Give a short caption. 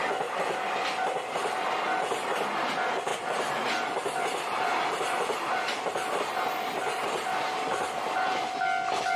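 Level-crossing warning bell ringing in even, repeated dings while a DF200 diesel-electric freight locomotive passes with a heavy low engine rumble.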